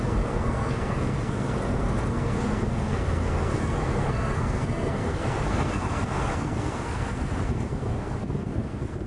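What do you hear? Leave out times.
Steady low rumble of a car driving on a highway, heard from inside the cabin: engine and tyre noise.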